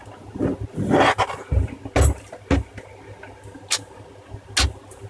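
Handling noises of a loose laptop LCD panel being lifted out of its plastic lid: a short scraping rustle, then a few sharp knocks and clicks of plastic and metal, the loudest about two and four and a half seconds in.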